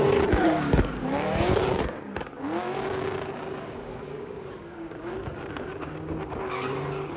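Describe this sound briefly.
A car doing donuts: its engine revving up and down over and over as the tyres spin and squeal.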